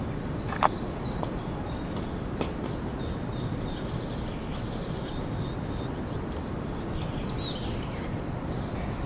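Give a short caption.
Small birds chirping in short scattered bursts over a steady hiss of outdoor background noise.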